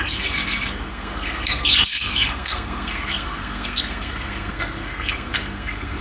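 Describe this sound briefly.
Budgies chirping and chattering in their cage.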